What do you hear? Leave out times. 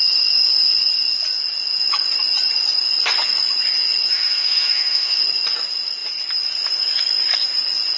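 Chorus of forest insects trilling with steady high-pitched tones, swelling and easing in waves.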